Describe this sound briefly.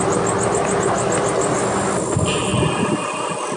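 Summer outdoor ambience.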